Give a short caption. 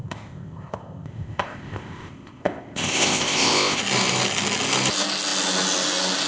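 Corded electric drill used as a makeshift wood lathe, spinning a wooden toy wheel while a hand chisel cuts into it: a loud, steady whir with the rough scraping of the tool on the wood.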